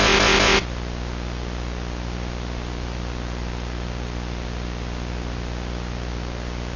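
Steady videotape hiss with a low mains hum. It follows a loud, buzzy noise that cuts off suddenly about half a second in.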